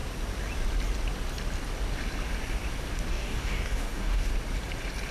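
Sea water lapping gently against shore rocks under a steady low rumble, with a few faint clicks.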